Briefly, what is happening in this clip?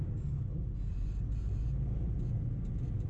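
The 6.2-litre Detroit Diesel V8 of a 1985 GMC 3500, heard from inside the cab while driving. The engine note climbs and drops back a few times as the truck pulls through the gears, over steady road noise.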